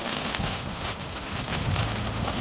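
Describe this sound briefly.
Clear plastic packaging bags crinkling and rustling as hands handle and open them.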